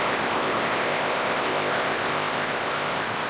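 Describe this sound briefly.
Sea surf breaking and washing over rocks.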